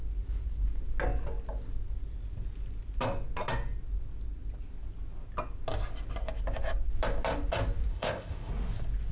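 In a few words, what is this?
dishes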